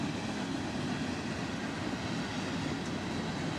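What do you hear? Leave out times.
Freight train cars rolling steadily past: loud, continuous noise of steel wheels on the rails.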